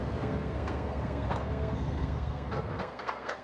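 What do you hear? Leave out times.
Crawler excavator's diesel engine running under hydraulic load as it digs and swings, with scattered sharp knocks from the bucket and boom.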